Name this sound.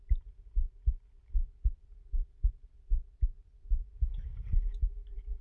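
water lapping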